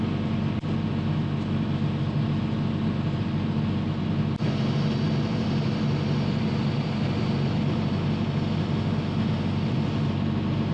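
Excavator engine running steadily under load as its arm lifts a log hung from the bucket on a chain. A click comes about halfway through, after which a higher hiss joins the engine.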